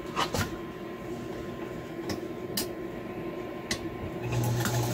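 Several light clicks and knocks from hands working a stopped White 764 sewing machine and moving the fabric, the loudest nearly three seconds in, with a short low hum near the end.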